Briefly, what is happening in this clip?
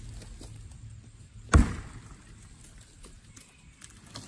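Small Wetterlings hand axe chopping wood. It lands two hard blows into a dead dogwood trunk.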